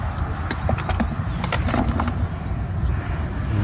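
A blue mesh scoop net being shaken out over a plastic bucket, with a quick run of short taps and rustles in the first half as the catch drops in, over a steady low rumble.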